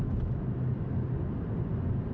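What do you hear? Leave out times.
Steady drone of a car driving at speed, heard from inside the cabin: engine and tyre noise with a low hum, holding an even level throughout.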